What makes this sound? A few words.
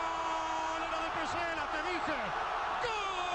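commentator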